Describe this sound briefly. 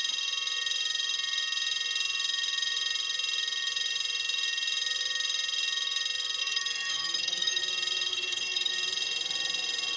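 Level-crossing warning bells ringing.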